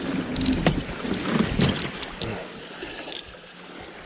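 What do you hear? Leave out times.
Handling noise from reeling in a hooked bass from a kayak: a baitcasting reel being cranked, with scattered sharp clicks and knocks over water and wind noise.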